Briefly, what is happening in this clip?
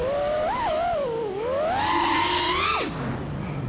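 Brushless motors of an FPV freestyle quadcopter whining, the pitch sweeping up and down several times as the throttle is punched and chopped through the flight.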